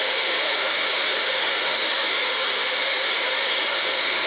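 Electric mixer running at a steady speed, beating heavy cream and brown sugar syrup into a whipped topping.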